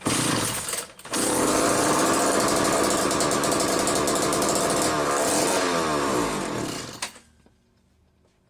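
McCulloch 1-40 two-stroke chainsaw fires for a moment and cuts out, then catches and runs for about six seconds before its revs sag and it stalls. It is not out of fuel; the owner suspects a poor tune and that the carburetor may need a rebuild kit.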